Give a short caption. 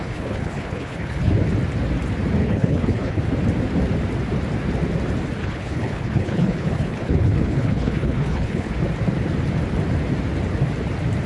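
Heavy rain pouring steadily onto a metal roof.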